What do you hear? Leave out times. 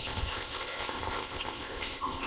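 Cut green beans sizzling in hot sesame oil in a coated frying pan, stirred with a wooden spatula that scrapes and taps the pan.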